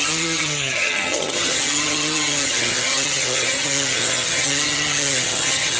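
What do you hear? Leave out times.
Motorcycle engine revving up and down over and over.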